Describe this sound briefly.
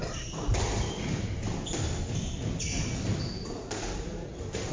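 Squash rallies: repeated sharp thuds of the ball struck by rackets and hitting the court walls, coming in quick irregular runs, with voices between points.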